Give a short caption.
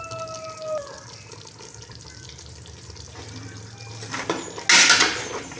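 Kitchen work: pots, dishes and utensils knocking and clinking now and then.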